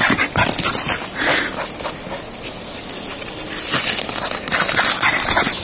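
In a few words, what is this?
dog splashing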